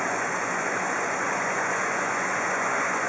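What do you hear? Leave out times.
Kasco Marine floating pond fountain spraying a tall central jet, its water falling back onto the pond in a steady splashing rush.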